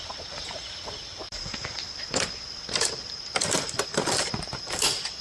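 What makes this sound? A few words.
puppy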